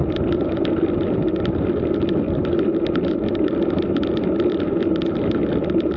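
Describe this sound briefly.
Riding noise of a road bike climbing slowly on rough asphalt: a steady rumble of tyres and wind, with constant small clicks and rattles.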